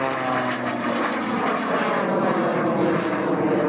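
An aerobatic biplane's 400-plus-horsepower piston engine and propeller running at high power in a steep climb. Its pitch falls slightly over the first second, then it settles into a steady, rough drone.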